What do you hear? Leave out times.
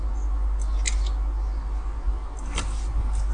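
Small parts of a Corgi 247 Mercedes 600 Pullman die-cast model clicking and ticking as fingers work the plastic wiper mechanism and switch into its metal body: about half a dozen short sharp clicks at irregular intervals, over a steady low hum.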